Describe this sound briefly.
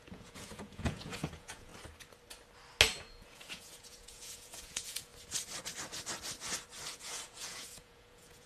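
Close-up handling sounds: scattered rustles of stiff fabric with a few sharp clicks or knocks.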